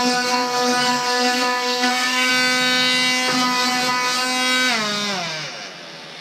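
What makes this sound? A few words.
oscillating multitool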